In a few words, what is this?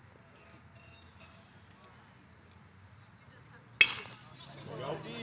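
baseball bat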